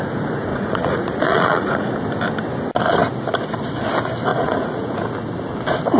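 Digging into turf and soil: a series of crunching cuts and scrapes as earth is broken up and lifted out, the loudest crunch about a second in.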